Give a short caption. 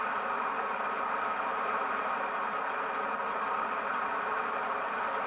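Steady rush of a river in flood, a constant even wash of moving water.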